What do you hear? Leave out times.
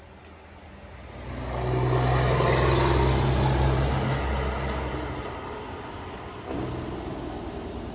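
Loaded diesel coal truck driving past on the road.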